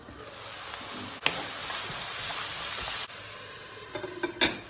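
Chopped onions sizzling gently in oil in a covered frying pan on medium heat, a steady hiss that swells for a couple of seconds. A sharp click comes about one and a half seconds in, and a few light knocks near the end.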